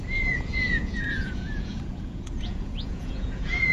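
A bird calling: a run of about five short notes at one pitch, each dipping slightly, then two brief high chirps and one more note near the end.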